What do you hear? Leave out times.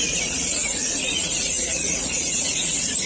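Many caged songbirds singing at once in a dense, unbroken chorus of overlapping quick chirps and whistles.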